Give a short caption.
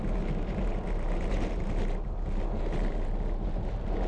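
Steady, loud wind rush buffeting the microphone of a camera on a moving bicycle, a deep rumble with no letup.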